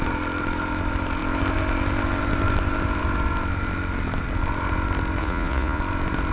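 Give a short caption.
Dual-sport motorcycle engine running while riding a gravel dirt road, heard from on the bike. The engine note steps down and back up several times with throttle and gear changes, over a constant low rumble.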